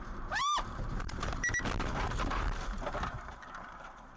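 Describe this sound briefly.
Car interior road and engine noise picked up by a dashcam microphone while driving.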